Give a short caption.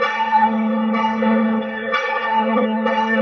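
Two swinging church bells of about 450 kg and 380 kg, struck by their clappers in a steady rhythm, loud and ringing with many overtones.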